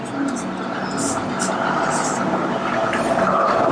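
Marker pen writing on a whiteboard, in short scratchy strokes, over a steady background hum.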